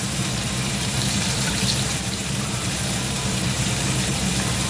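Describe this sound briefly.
Steady low mechanical drone with an even rushing hiss, from the kitchen stove area where pots are cooking.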